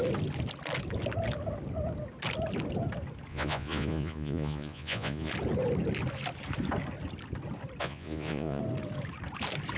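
Small wooden outrigger boat rocking on the sea, with water slapping at the hull and wind on the microphone. Irregular sharp knocks, a few seconds apart, come from the fishing line and gear being handled against the wooden boat.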